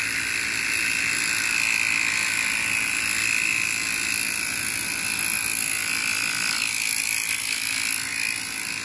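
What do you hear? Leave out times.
Air-pressurised garden pump sprayer with a foam nozzle hissing steadily as it sprays soapy foam.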